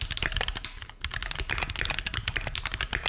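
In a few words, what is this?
mechanical keyboard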